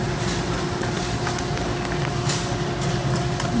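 Steady machine hum with two held tones, with a few faint rustles and clicks from a paper coffee bag being handled at a grinder spout.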